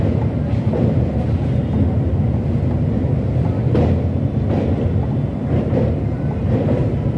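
Janmabhoomi Express passenger coach rolling along the track, heard from its open doorway: a steady rumble of wheels on rails with uneven clacks about once a second as the wheels pass rail joints.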